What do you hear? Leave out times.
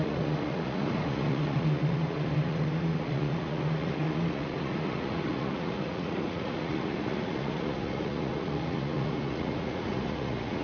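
Steady mechanical hum over an even rushing noise.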